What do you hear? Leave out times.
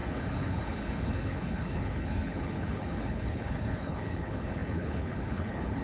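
Steady mechanical rumble with a faint steady whine from an airliner being towed by an aircraft tug.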